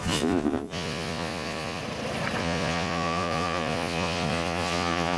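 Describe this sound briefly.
Steyr-Puch Pinzgauer 710's 2.5-litre air-cooled petrol engine running steadily as the vehicle drives along a dirt track, growing louder as it comes closer.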